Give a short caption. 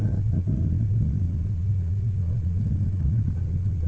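Amtrak Cascades passenger train running, a loud steady rumble with a low hum, heard from inside the passenger car.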